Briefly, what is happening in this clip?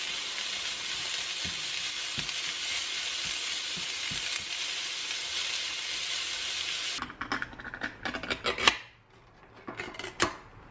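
Julienned carrots sizzling in oil in a nonstick frying pan as they are stir-fried with a plastic slotted spatula.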